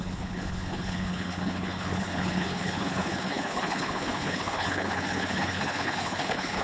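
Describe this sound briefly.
Kubota DC-70 Plus combine harvester running steadily as it works through standing rice.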